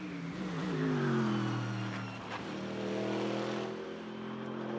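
Mercedes-AMG GT3 Evo race car's naturally aspirated V8 passing close by: the engine note peaks about a second in and falls in pitch as the car goes past. There are a couple of sharp pops about two and a half seconds in, after which the engine holds a steadier, lower note.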